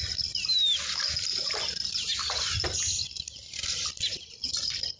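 A hooked carp splashing at the water's surface beside the landing net as it is played in, a string of irregular splashes and drips.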